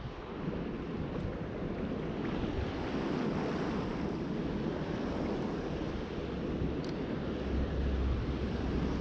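Shallow surf washing in and out over beach sand, with wind rumbling on the microphone.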